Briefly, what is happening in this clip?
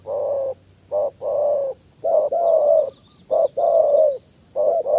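Spotted dove cooing in a long run of short, arched, repeated coos.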